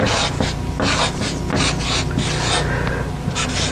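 Marker writing on a large sheet of chart paper: scratchy strokes with a few sharp taps as the tip meets the paper, easing off briefly a little past the middle.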